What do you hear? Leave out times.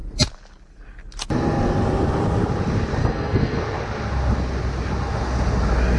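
Ski-Doo Skandic 900 ACE snowmobile, a three-cylinder four-stroke, running under way across snow, its engine pitch rising and falling as it changes speed, with wind rushing over the microphone.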